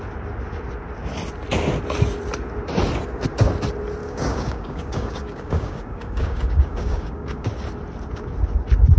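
Footsteps crunching through snow at an uneven pace, walking away, with a heavier thump near the end as he steps up onto the logs.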